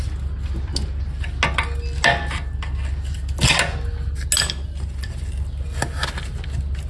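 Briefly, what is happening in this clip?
Brake caliper being pried and worked off a disc brake rotor: scraping and clanking of metal parts with several sharp knocks.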